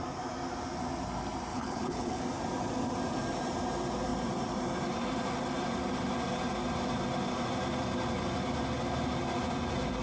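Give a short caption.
Stainless-steel electric kettle (Kenstar Estella 1.6 L) heating water toward the boil: a steady rushing hiss and rumble of water starting to bubble, swelling slightly.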